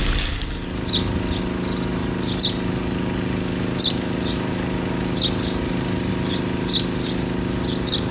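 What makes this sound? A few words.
bird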